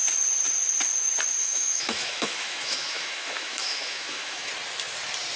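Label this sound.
digging tool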